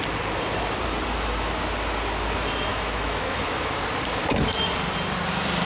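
Car door shut once with a single loud thump near the end, over a steady low rumble.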